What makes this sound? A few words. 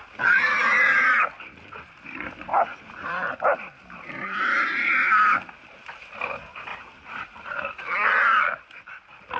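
hog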